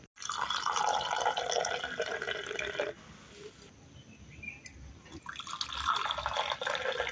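A milky drink poured in a thin stream from a height into a terracotta clay cup, twice: two pours of about three seconds each, with a short pause between.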